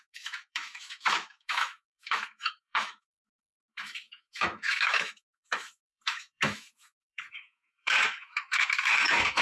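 Brushing strokes scrubbing dust off a CRT monitor's perforated sheet-metal shield, short and quick, a couple a second, with a pause near the middle. Near the end comes a longer, louder stretch of scraping and rattling as the metal is handled.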